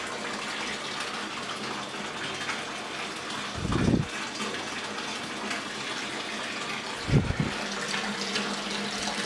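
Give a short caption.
Bathtub filling from the faucet: water pouring steadily into the tub.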